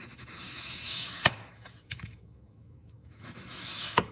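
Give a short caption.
A blade scraping and cutting through thread wound tightly on a spool, with a few sharp clicks over a loud steady hum.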